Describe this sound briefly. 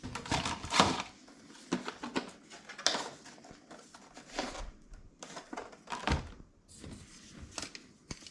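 Hard plastic cat flap parts being handled, knocked together and set down on a wooden floor: irregular knocks and clatters with some rustling, with a few louder bursts of clattering.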